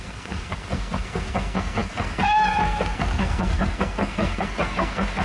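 Steam locomotive working a train, its exhaust beating in a quick, steady rhythm over a low rumble, with one short whistle blast just before the middle. The sound comes from an early 1935 film soundtrack.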